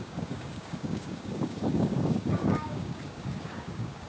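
Wind buffeting the microphone in low, uneven rumbles, with a brief high voice about two and a half seconds in.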